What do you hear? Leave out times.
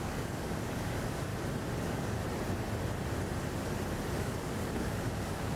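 Steady rain falling, a dense even hiss with no breaks or separate drops standing out.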